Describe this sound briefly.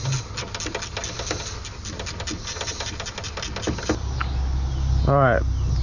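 Runs of fast clicking from a hand ratchet working the fasteners on a car's front radiator support.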